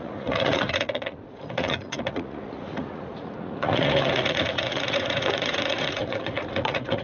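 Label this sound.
anchor windlass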